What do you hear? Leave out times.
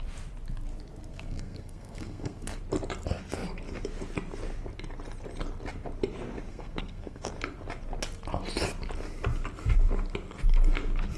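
Close-miked chewing of a big mouthful of Subway paneer tikka wrap: continuous wet, clicking mouth sounds, with a few louder clicks.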